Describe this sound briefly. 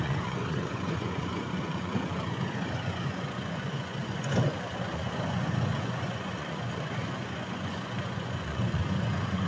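Vehicle engine idling steadily, with a few sharp knocks.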